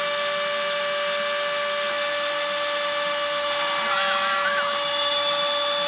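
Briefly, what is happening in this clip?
Dremel rotary tool on a CNC machine, running with a steady whine while cutting.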